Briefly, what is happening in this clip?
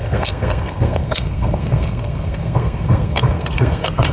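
Close-up eating sounds: chewing fried fish and rice eaten by hand, with many small sharp mouth clicks and smacks, over a steady low hum.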